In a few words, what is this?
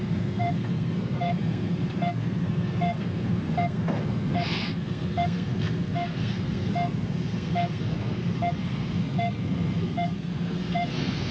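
heart monitor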